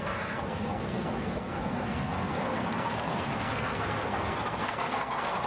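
Shay geared steam locomotive, engine No. 7, passing close by at slow speed: evenly spaced exhaust beats, about two a second, at first, then a dense, steady rush of steam and running-gear noise as the engine rolls past.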